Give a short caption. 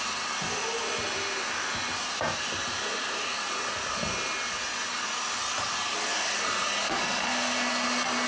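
Electric heat gun blowing a steady hiss of hot air onto an acrylic sheet to soften it for bending.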